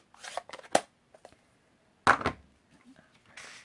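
Paper and stamping supplies handled on a craft table: scattered clicks and paper rustles, a sharp tap about a second in and a heavier knock a little after two seconds.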